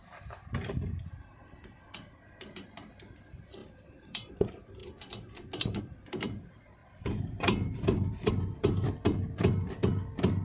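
Ratchet wrench clicking on a car's front brake caliper bolt: a few scattered clicks at first, then a fast run of clicks as the handle is swung back and forth from about seven seconds in.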